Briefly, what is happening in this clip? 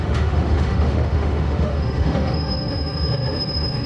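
KiwiRail container freight train running by. A steady low locomotive drone comes first.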